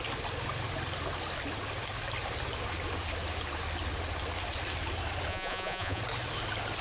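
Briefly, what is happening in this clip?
Shallow stream flowing and trickling over rocks, steady throughout.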